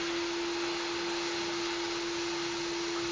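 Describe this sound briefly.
Walk-behind automatic floor scrubber running steadily across a concrete floor.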